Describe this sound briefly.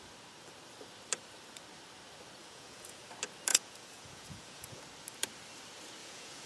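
Diagonal cutters snipping at the clamps on an outboard fuel pump's hoses, with scattered sharp clicks and snaps and some small handling noises.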